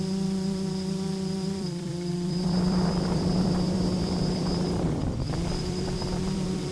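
FPV drone's electric motors and propellers, recorded by the onboard camera: a steady buzzing whine that drops a little in pitch about one and a half seconds in. Then a rushing, wind-like noise joins it for a few seconds, and the motor pitch dips sharply and climbs back near the end.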